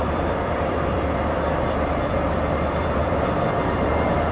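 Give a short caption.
Diesel engine of a class 246 diesel-electric locomotive running with a steady low hum.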